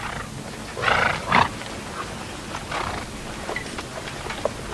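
Horses moving about: a handful of short noisy sounds, the loudest a little over a second in, over a steady low background hiss.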